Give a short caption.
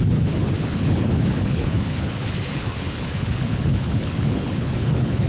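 Wind buffeting the microphone in irregular low rumbling gusts over a steady hiss.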